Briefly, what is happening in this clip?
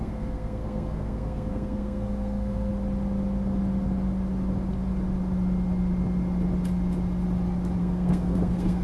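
Scania OmniCity double-decker bus's engine, heard inside the lower deck, running with a steady drone over a low rumble.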